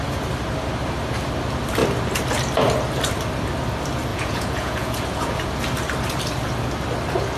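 Paintbrush dipped and worked in a plastic bucket of liquid plaster: small wet splashes and drips, with one louder splash about two and a half seconds in, over a steady low hum.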